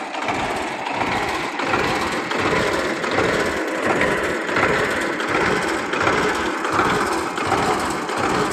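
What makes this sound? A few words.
tractor engine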